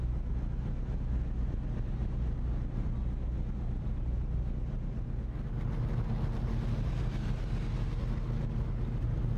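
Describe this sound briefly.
Heavy diesel machinery of fishing boats and trucks at the quay, running steadily as a low drone with a few steady hum tones.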